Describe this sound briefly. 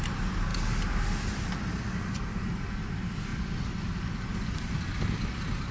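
Steady low road and engine rumble heard inside a moving car's cabin.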